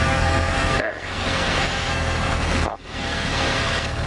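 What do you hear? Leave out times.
Cessna 172P's four-cylinder Lycoming engine and propeller droning steadily at reduced power, heard inside the cabin during the approach and landing.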